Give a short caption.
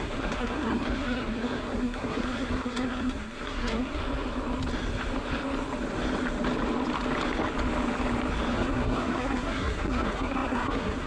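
Mountain bike riding down a dirt trail: tyres rolling and the bike rattling over the ground, with wind on the microphone. Over it runs a steady buzz, the Hope rear hub's freehub ticking as the bike coasts.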